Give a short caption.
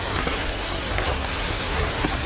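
Steady hiss and scattered crackle of a worn old optical film soundtrack, with a low hum under it and no dialogue.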